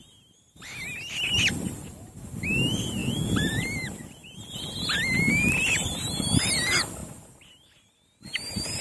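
Kite nestlings giving thin, rising, wavering whistled begging calls with a wheezy, rasping edge while being fed, in about five bouts with short pauses between.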